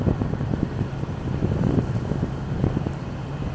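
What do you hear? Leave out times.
Wind buffeting the microphone outdoors: a gusty low rumble that surges and eases irregularly.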